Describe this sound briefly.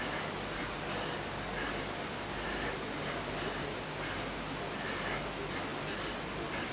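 Brass model V-twin steam engine running slowly.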